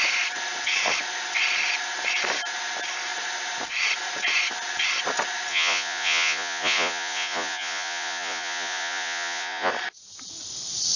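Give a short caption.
A belt grinder running steadily with a hiss and a few steady tones.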